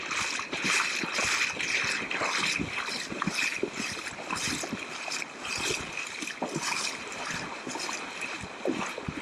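Irregular small splashes and drips of seawater over a steady hiss of wind and surf.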